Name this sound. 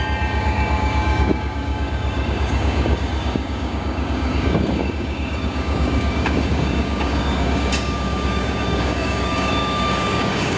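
locomotive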